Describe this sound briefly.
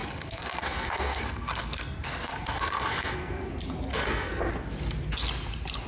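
A person chewing and biting crunchy food: an irregular run of crisp crunches and clicks.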